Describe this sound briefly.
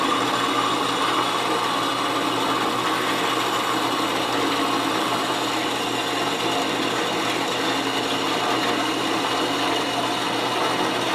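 Bandsaw converted for metal cutting, running and cutting through aluminum angle stock: a steady motor hum under the sound of the blade cutting.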